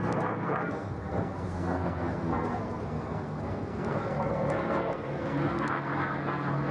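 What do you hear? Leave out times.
Grumman F8F Bearcat's Pratt & Whitney R-2800 radial engine and propeller running at display power as the fighter flies overhead.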